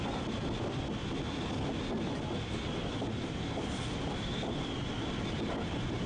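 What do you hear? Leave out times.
Seibu 2000 series electric train running along the line, a steady rumble of wheels on track with a continuous high whine over it.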